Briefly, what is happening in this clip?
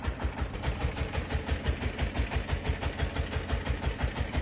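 Fishing boat's engine running with a steady, rapid pulsing beat.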